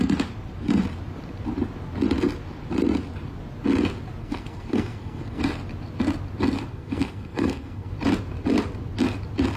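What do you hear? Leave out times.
Close-up crunching of matcha-powdered ice between the teeth.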